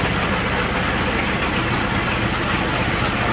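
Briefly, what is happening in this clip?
Ford Everest's four-cylinder turbodiesel idling steadily just after starting, heard from inside the cabin.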